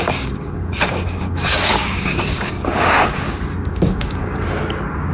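A hardcover picture book being handled: faint swishes of pages and cover as it is closed and flipped over, then one light knock about three and a half seconds in as the book is laid down on the table.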